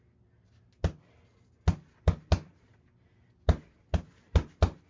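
Strikes landing on a heavy punching bag: eight sharp thuds, coming in quick bunches of two to four.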